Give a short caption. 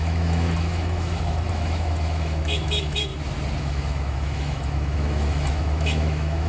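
Cabin sound of a Mitsubishi Colt L300 minibus driving in traffic: its engine rises and falls in pitch as it accelerates and eases off. A horn toots several times.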